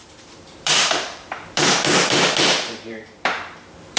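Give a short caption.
Hammer blows on a window frame during fitting of a new window, in quick runs of three to five strikes, each ringing briefly.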